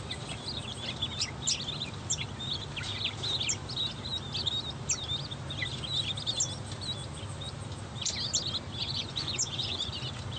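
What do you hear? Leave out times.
King quail chicks peeping: many short, high chirps.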